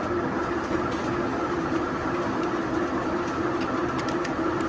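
Steady background hum with a few steady tones running through it, and a few faint clicks in the second half that fit computer keyboard keys being typed.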